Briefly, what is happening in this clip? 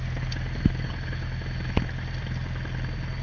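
Cessna 172P's four-cylinder Lycoming engine idling, heard as a steady low hum inside the cabin, with a few light clicks.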